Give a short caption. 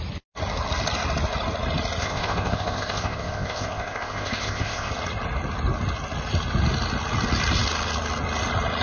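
Crawler dozer's diesel engine running steadily in the distance while towing a train of loaded sleighs: a low, even hum under a wash of noise.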